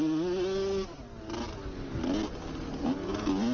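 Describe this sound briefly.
Dirt bike engine under way, revving up and easing off over and over, with wind buffeting the microphone.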